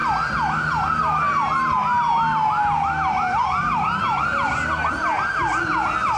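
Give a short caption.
Fire apparatus sirens sounding together.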